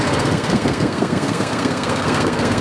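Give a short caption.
Engine of a wooden river boat running loudly and steadily while under way.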